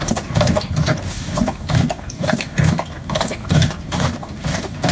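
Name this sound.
dog drinking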